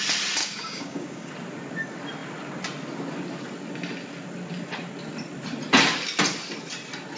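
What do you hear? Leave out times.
Stainless-steel wire hanger welding machine running through its forming and welding cycles.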